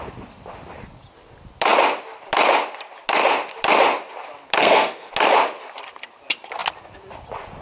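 Six pistol shots fired at a competition stage, roughly in three pairs, each crack followed by a short echo. Three fainter sharp cracks follow near the end.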